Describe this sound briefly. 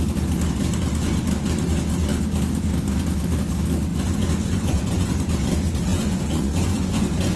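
Dodge Dart's stroker engine idling steadily through its new straight-pipe race exhaust, super loud.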